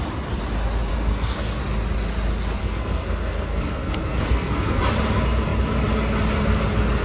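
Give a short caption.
Forklift engine running as it drives slowly with a load on its forks.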